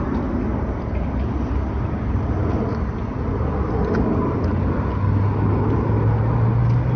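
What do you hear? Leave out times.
Outdoor traffic noise with a steady low rumble.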